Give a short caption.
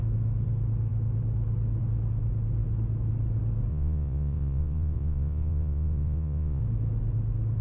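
Steady low drone of engine and road noise inside a truck cab cruising on the highway.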